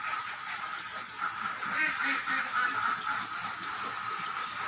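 Domestic ducks quacking, with several calls bunched together about two to three seconds in, over a steady high-pitched hum.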